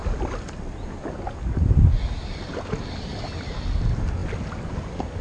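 Water splashing and sloshing as a hooked trout fights at the surface just below the bank, with low wind buffeting on the microphone.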